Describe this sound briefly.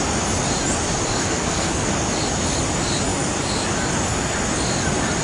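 Tropical forest insects: a steady high-pitched drone.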